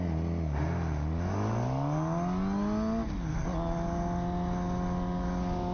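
Sport motorcycle engine pulling away: the revs waver at first, then climb in a rising pitch under acceleration. Near the middle the pitch drops sharply at a gear change, and the engine then holds steady revs.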